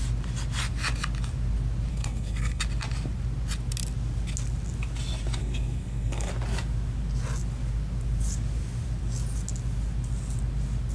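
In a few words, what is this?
craft handling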